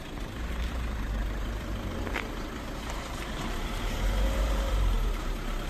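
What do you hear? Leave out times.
A car engine idling steadily, with a few faint clicks over it.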